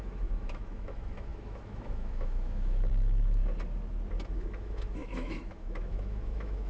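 Car driving slowly, heard from inside the cabin: a steady low engine and road rumble that swells louder for a second or two near the middle, with scattered short clicks and knocks from bumps and rattles.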